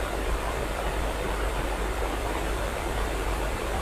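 Steady hiss of an FM radio receiver with no signal coming in, its squelch open, from an SDR tuned to the ISS 2-metre downlink once the station's carrier has dropped; a low hum runs underneath.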